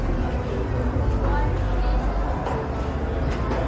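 Nearby people talking in the background over a steady low rumble.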